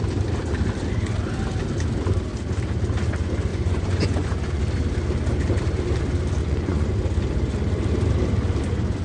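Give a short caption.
Steady low rumble of a moving vehicle with wind buffeting the microphone, running evenly without a break.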